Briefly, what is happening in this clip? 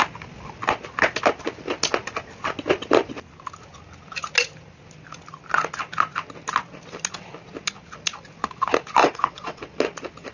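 Crisp crunches and chewing, close to a clip-on microphone, as pieces are bitten off a brittle grey gullak-shaped shell.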